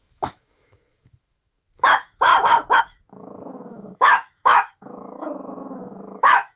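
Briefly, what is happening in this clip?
A tiny Chihuahua-type puppy guarding: about fifteen sharp, high barks, some single and some in quick runs of two to four, with low growls between them.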